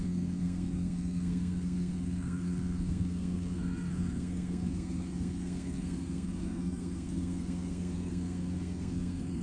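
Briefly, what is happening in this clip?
Kubota KAR97 combine harvester running steadily while harvesting rice, its engine and threshing machinery giving an even, unchanging drone.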